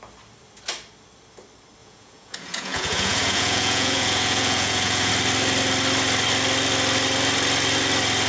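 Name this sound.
scooter engine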